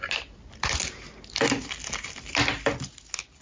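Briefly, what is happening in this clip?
A blade cutting through dry bar soap: irregular runs of crisp, crackling crunches and scrapes, with short pauses between the strokes.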